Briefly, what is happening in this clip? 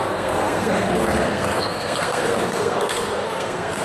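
Table tennis ball clicking back and forth off bats and table during a rally, over a steady murmur of voices in the hall.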